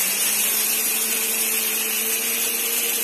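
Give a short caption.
A few clicks and knocks.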